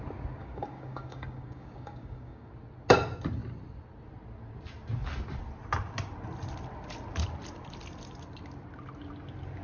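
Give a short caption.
Boiled chicken and its broth draining from a pressure-cooker pot into a stainless steel colander: liquid dripping and trickling, broken by a few sharp metal clanks.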